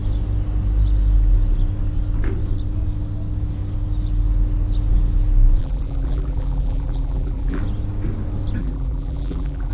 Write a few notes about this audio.
migrant and local workers sorting garbage at one of the rare recycling sites. this one is located near a huge landfill in the north of Malta, a highly controversial project. Almost all waste of Malta goes here, but the disposal is not safe, according to EU assessment, poisonous fluids etc. are migrating into the ground, water and sea. (SD702, DPA4060)